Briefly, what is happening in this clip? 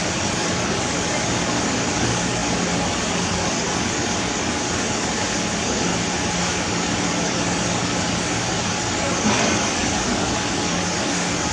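Steady background din with a constant low hum running under it.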